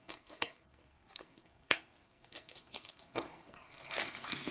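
Plastic-covered sticker strip being handled: a few sharp light ticks and taps, then the plastic film rustling and crinkling from about three seconds in, growing louder.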